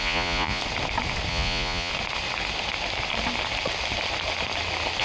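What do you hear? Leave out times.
Heavy rain falling steadily, a dense hiss of drops.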